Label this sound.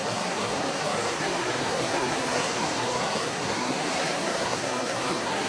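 floodwater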